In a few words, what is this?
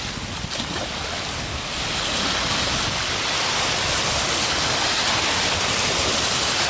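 ocean surf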